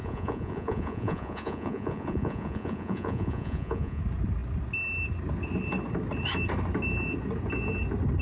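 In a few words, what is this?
excavator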